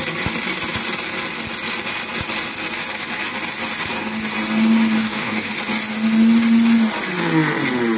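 Electric mixer-grinder running, dry-grinding crab claws with no water in a small steel jar, the hard shell pieces grinding inside. It starts abruptly, and its pitch falls as the motor winds down near the end.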